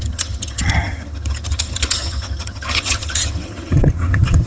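Scattered small clicks and rustling, then heavy low thumps from about four seconds in.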